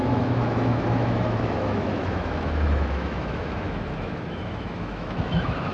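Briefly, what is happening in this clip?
Car engines running as cars drive through city streets, a steady low hum that changes pitch now and then. Three swells of traffic noise rise and fade as vehicles pass.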